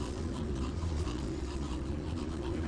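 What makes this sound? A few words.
rumble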